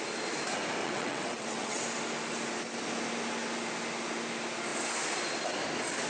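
Large four-column hydraulic forging press working a red-hot steel shaft: a loud, steady mechanical noise with a faint hum, no distinct blows.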